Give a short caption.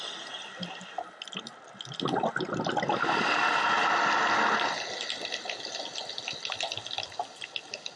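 Scuba diver breathing through a regulator underwater.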